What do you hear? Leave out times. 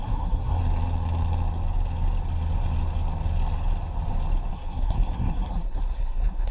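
Supercharged C7 Corvette 6.2 L LT1 V8 with catless long-tube headers and an X-pipe, exhaust running with a steady low drone as the car drives along, heard from a camera on the rear of the car.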